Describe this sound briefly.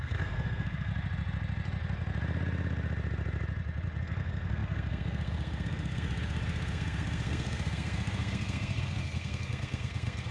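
1974 Ducati 750GT's air-cooled 90-degree V-twin running through stainless Conti-replica mufflers: first under way on the road.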